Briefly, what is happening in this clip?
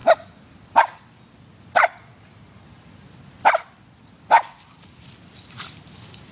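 Shetland sheepdog barking.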